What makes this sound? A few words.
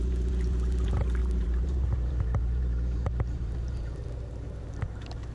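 boat engine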